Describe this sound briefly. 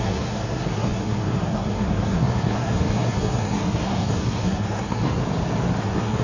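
Car driving on a rain-soaked road, heard from inside the cabin: a steady hiss of tyres on wet asphalt and rain over a low engine and road rumble.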